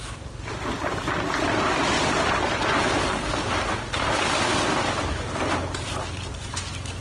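A large black plastic sheet rustling and crinkling as it is pulled and spread out over grass, building up and loudest in the middle, with louder swishes about two and a half and four seconds in.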